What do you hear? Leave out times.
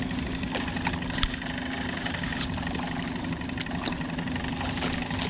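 A small boat's outboard motor idling steadily.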